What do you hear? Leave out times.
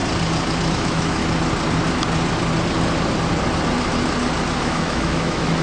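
Honda CB1300 Super Bol d'Or's inline-four engine idling through a TSR hand-bent titanium full exhaust.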